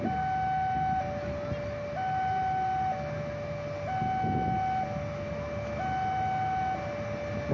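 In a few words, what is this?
level crossing alarm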